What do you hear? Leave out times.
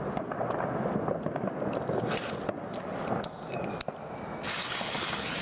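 Bellabomba firecracker's pre-burner fuse catching and hissing.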